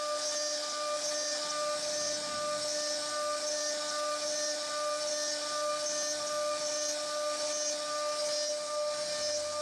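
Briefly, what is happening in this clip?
CNC router spindle running with a steady high whine while its carving bit cuts into a wooden board, with a constant rasping noise from the cut.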